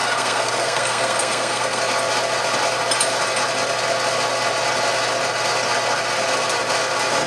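A workshop machine's electric motor running steadily with an even hum.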